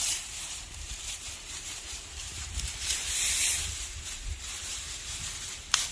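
Rustling outdoors with an uneven low rumble of wind on the microphone, and one sharp click about five and a half seconds in.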